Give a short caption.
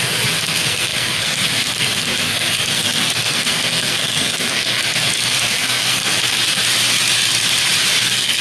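N scale model freight train of tank cars rolling along sectional track.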